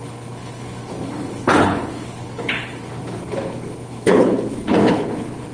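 Four sharp knocks: a loud one about one and a half seconds in, a fainter one a second later, then two more close together near the end, each with a short ringing tail.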